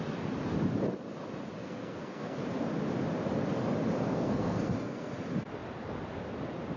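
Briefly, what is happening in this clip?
Strong Santa Ana offshore wind buffeting the microphone over the rush of breaking shorebreak surf.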